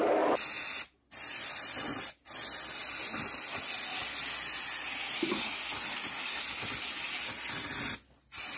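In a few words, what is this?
spray can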